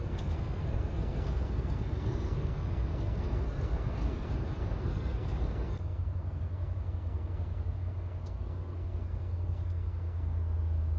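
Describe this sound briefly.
Road and engine noise heard from inside a moving van's cabin.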